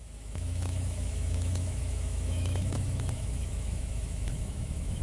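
Floatplane's piston engine and propeller running steadily, with heavy wind rumble on the outside-mounted microphone. It gets louder about half a second in.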